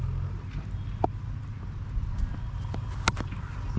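Steady wind rumble on the microphone, then a single sharp crack about three seconds in: a leather cricket ball struck by the bat.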